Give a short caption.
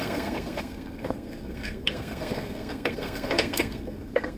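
Wooden spatula stirring a thick vegetable curry in an aluminium pressure cooker, with soft irregular scrapes and taps against the pot.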